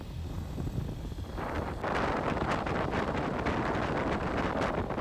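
Wind rushing over the microphone of a moving Honda CB125 motorcycle, over the low rumble of its engine at road speed. The wind noise gets clearly louder about one and a half seconds in.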